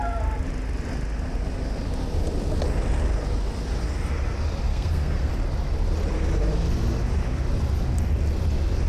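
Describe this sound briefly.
Wind rumbling on the microphone of a bicycle-mounted camera while riding in city traffic, with buses and cars running alongside.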